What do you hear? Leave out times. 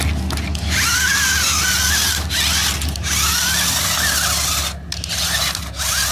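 Small electric drive motor and gears of a toy RC rock-crawler truck whining, the pitch wavering up and down with the throttle and stopping briefly several times.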